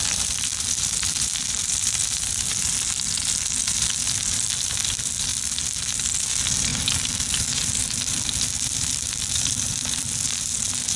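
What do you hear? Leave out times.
Dried fish frying in a shallow metal pan, sizzling with a steady fine crackle.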